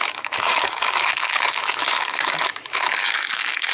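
A crinkly foil toy blind bag being torn open and handled: dense crackling and crinkling with sharp ticks and a few brief pauses.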